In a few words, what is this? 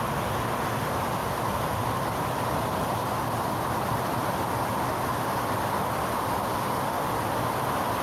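waterfall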